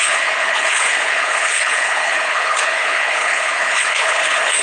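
Sharpened scissors snipping into a hanging strip of paper, testing the edge: about six or seven short snips roughly a second apart, two in quick succession about four seconds in.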